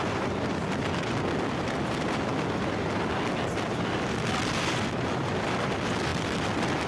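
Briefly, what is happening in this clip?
Steady, loud wind rush on the microphone of a camera riding on a moving motorcycle, with the ride's engine and road noise blended into it.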